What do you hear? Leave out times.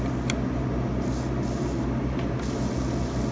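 Solder flux sizzling under a hot soldering iron tip, in short hissing spurts as the solder melts on a motherboard coil's pad. Now and then there is a small tick, over a steady low hum.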